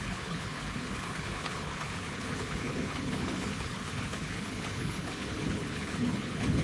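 Steady rain during a thunderstorm, with a low rumble of thunder underneath that swells slightly near the end.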